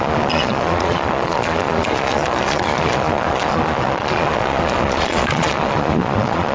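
Steady murmur of a large tennis crowd, with a few sharp knocks of a tennis ball on the hard court: one about two and a half seconds in, another about a second and a half later, and two close together a second after that.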